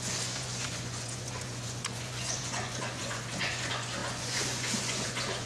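Puppies moving and playing together in soft bedding, faint small scuffling sounds over a steady low hum, with one sharp click about two seconds in.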